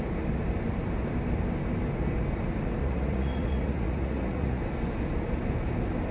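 Steady low rumble aboard a large chemical tanker underway: the ship's engine and machinery running, with an even noise that does not change.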